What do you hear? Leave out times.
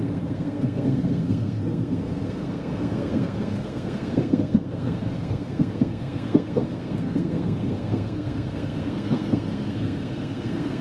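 Steady running noise of an n-Wagen passenger coach's wheels on the track.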